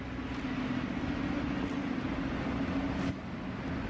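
Road traffic: a vehicle engine's steady drone over a wash of traffic noise.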